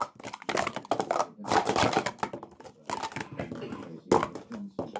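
Plastic sport-stacking cups clattering as they are stacked up and taken down at speed on a stacking mat during a timed cycle: a fast, uneven run of light clicks and knocks.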